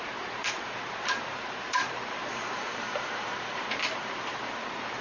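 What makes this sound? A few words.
timing chain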